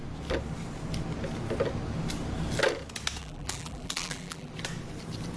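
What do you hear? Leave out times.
Kitchen food-prep sounds: many short clicks and knocks from handling ground patty meat and dishes.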